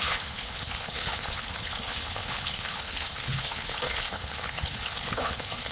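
Cut okra frying in hot oil on a tawa: a steady sizzle with scattered small crackles.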